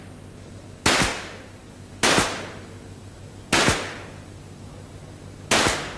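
Five .22 rimfire free pistol shots fired along the line by several shooters, irregularly spaced over about six seconds, each a sharp crack that dies away within half a second.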